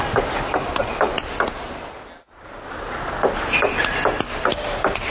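Table tennis ball clicking sharply off the bats and table in fast rallies, two runs of strokes with a brief gap of silence between them, over steady hall noise.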